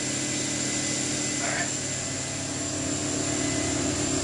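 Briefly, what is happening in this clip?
The 10,000 RPM spindle of an Akira-Seiki Performa V4C CNC vertical machining center, running free with a high steady whine over a low hum.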